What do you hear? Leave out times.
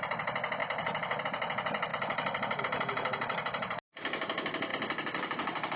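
Electric air compressor's piston pump running and building tank pressure: a loud, rapid, even pulsing.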